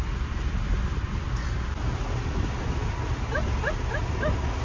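Car cabin road and engine rumble while driving. From about three and a half seconds in there is a quick run of short, rising high-pitched yelps, about three or four a second.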